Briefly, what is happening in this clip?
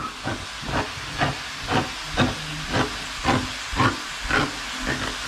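Beef and pork mince with onions frying in a hot pan: a steady sizzle.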